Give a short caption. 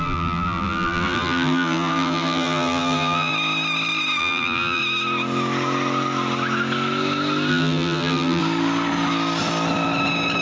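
Turbocharged LS V8 in a Nissan 350Z drift car revving up and down over and over while its rear tyres squeal without a break through donuts.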